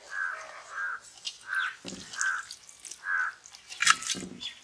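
A crow cawing about six times at a steady pace. Between the caws come a few short thumps, from raw chicken pieces being tipped from a metal bowl into a metal pot.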